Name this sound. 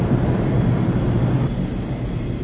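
subway train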